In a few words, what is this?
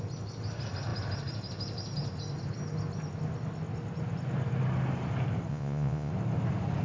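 bird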